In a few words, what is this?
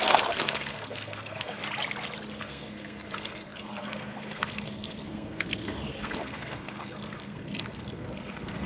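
kayak paddle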